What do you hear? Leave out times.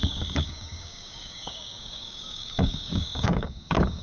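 Insects calling in a steady high drone.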